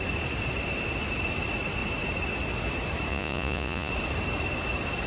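Forest ambience: an insect holds one steady high-pitched drone over an even rushing hiss.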